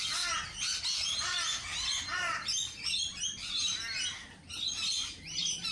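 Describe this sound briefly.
A group of lorikeets chattering and calling in a dense, rapid stream of high-pitched squawks, coming in busy bouts with a few short lulls.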